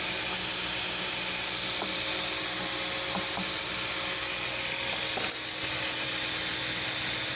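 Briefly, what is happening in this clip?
A 2x72 belt grinder running a ceramic belt over a 4-inch contact wheel, with the steel razor blank held against the wheel: a steady grinding hiss over the motor's hum. A few short clicks sound late on.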